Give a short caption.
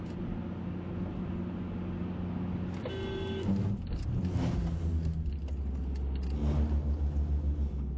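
Steady road and engine noise inside a moving car.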